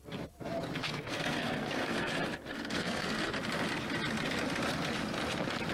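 Empty wheelchair rolling across rough asphalt, a clattering rattle full of small clicks that starts about half a second in and grows louder a few seconds later.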